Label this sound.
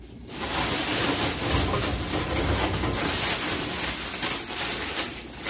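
plastic packaging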